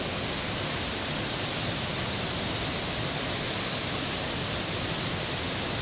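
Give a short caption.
The Great Falls of the Potomac River: whitewater rushing over rock ledges as a steady, unbroken wash of water noise.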